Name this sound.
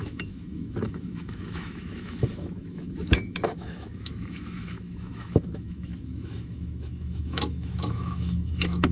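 hand tools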